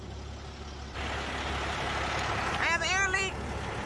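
Truck engine idling with a steady low hum; about a second in, a steady hiss of compressed air starts, escaping from a leaking connection on the lift axle air line.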